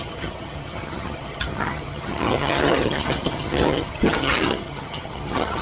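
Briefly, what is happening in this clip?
Wet concrete sliding down a metal chute and being shoved and spread with a shovel and rakes: irregular scraping, with knocks of the tools against the chute and rebar. A faint steady low hum.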